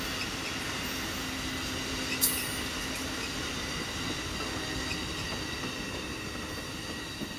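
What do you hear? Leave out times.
Amtrak passenger cars rolling past on steel rails: a steady rumble of wheels with a high, steady ringing squeal from the wheels and a few sharp clacks.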